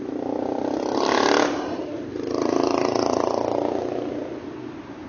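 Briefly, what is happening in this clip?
City road traffic passing.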